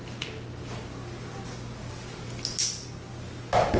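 Plastic spring clamp being handled: a few light clicks from its jaws and swivel pads, a sharp click about two seconds in, then two heavier knocks near the end as the clamp comes down onto the tabletop. A low steady hum lies underneath.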